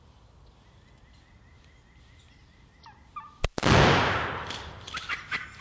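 A wild turkey gobbler gobbles loudly at close range about three and a half seconds in. The call starts suddenly and trails off in a rattle over about two seconds. Before it there are only faint quick ticks in quiet woods.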